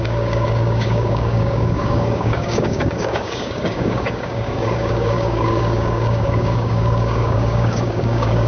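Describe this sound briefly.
Diesel engines of a JCB backhoe loader and a Mahindra tractor running steadily, a continuous low engine hum, while the backhoe loads mud into the tractor's trolley.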